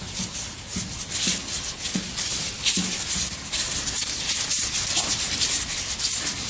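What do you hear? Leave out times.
Irregular light clicks and rubbing scrapes of gloved hands threading a compression tester's hose fitting into the spark plug hole of a two-stroke dirt bike's cylinder head.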